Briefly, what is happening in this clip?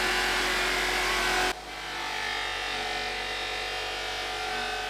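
Bench polisher motor running steadily, the antique iron's metal body pressed against the spinning buffing wheel so that a whir mixes with a rubbing hiss.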